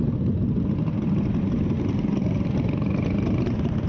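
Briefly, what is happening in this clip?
Several small mini bike engines running steadily together, the nearest being the rider's own bike.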